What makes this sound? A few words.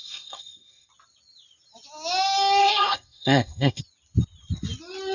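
goat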